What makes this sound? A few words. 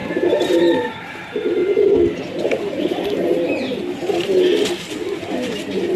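pigeon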